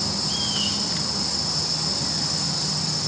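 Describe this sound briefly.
Steady, high-pitched night insect chorus of crickets trilling.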